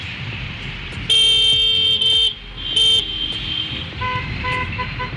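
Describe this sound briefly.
A vehicle horn honking loud and close.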